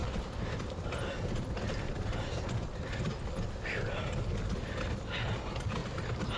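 Mongoose Amplifier II mountain bike riding over a dirt trail: steady tyre rumble with a constant run of rattles and clicks from the bike over the bumps.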